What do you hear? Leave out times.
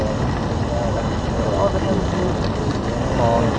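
Steady low outdoor rumble with faint voices in the background.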